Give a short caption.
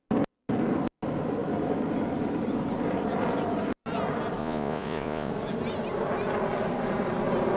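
F-14 Tomcat's twin jet engines in afterburner, a steady, dense jet noise as the fighter passes.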